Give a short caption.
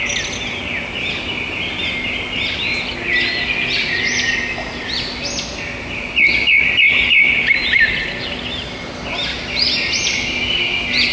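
Small birds chirping and trilling in repeated bursts of quick, high chirps, with a faint steady hum underneath.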